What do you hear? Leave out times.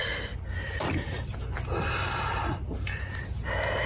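Small sharp metallic clicks and taps, about half a dozen scattered through, from the Honda Helix clutch assembly and its nut as they are worked by hand while the clutch spring is held compressed underfoot.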